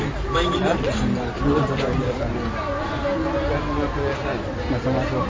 Kibera, Nairobi, Kenya - Friday morning in Kibera...
We had been visiting “Jah Army”, a local youths group in Kibera with Ras Jahil from Pamoja FM, and Gas Fyatu from Rhyme FM; walking back now through narrow alley-ways and along market stalls towards Pamaja studio….
15 June 2010, ~11:00